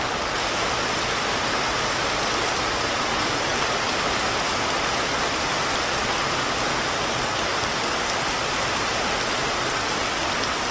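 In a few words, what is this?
rain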